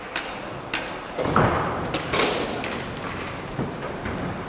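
Skateboard knocks and thuds on a skatepark's ramps and ledges: a few sharp clacks, then a heavier thud about one and a half seconds in and another sharp noisy hit soon after.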